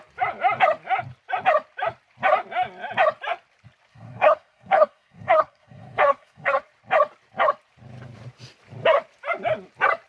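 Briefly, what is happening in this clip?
Pig-hunting dogs barking at a wild pig holed up in a burrow.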